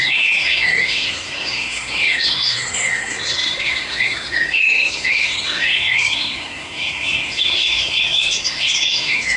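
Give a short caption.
A chicken moving and flapping its wings among leafy branches: irregular rustles, snaps and wing flutters.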